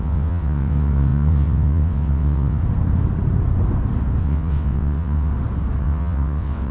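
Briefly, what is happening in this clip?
A steady low rumble throughout, with faint brushing strokes of a tire-dressing applicator on a truck tire's rubber sidewall.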